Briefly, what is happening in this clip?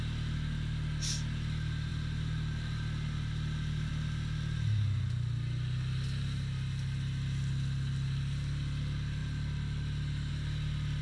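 ATV engine running while the quad is ridden along a rough, muddy trail.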